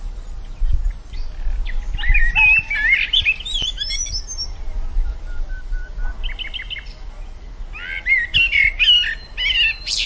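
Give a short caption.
Small birds chirping in short bursts over a faint low rumble.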